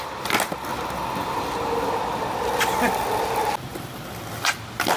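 Skateboard on concrete: a sharp clack of the tail popping, then the wheels landing about half a second later. The wheels roll with a steady hum for about three seconds, and near the end three more sharp clacks of the board come in quick succession.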